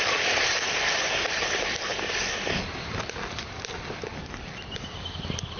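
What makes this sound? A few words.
sizzling food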